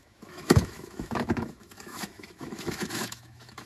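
Packaging rustling and crinkling as items are rummaged out of a cardboard shipping box, in scattered short bursts, with one sharp knock a little under a second in.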